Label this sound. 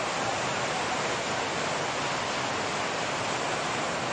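workshop ambience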